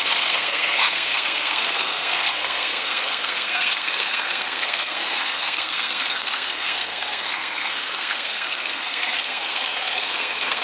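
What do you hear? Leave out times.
HO-scale model locomotive running along its track: a steady, high mechanical running noise of its small motor and gearing, with many small clicks from the wheels on the rails.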